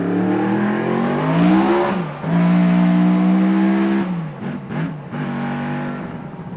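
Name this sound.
race car engine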